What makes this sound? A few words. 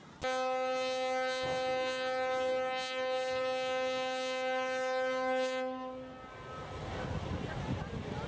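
horn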